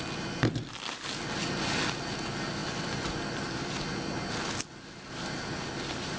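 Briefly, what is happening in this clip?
Bubble wrap crinkling and rustling as it is handled.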